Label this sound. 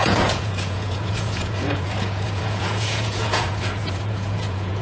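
knock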